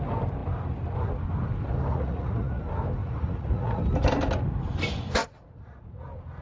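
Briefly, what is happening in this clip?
Antique flywheel stationary gas engines running, a regular rhythmic mechanical beat over a low rumble.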